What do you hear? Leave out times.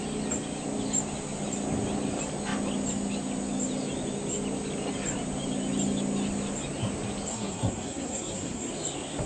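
Wetland outdoor ambience: many small bird chirps and calls over a steady high-pitched hum and a low hum.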